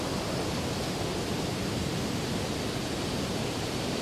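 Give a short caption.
Steady rush of a waterfall, its water running high and overflowing after heavy rain.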